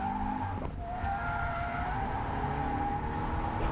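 Subaru BRZ's tyres squealing through a long drift on dry tarmac, a steady high squeal that wavers slightly in pitch and falters briefly about a second in. Underneath, the car's flat-four engine runs hard.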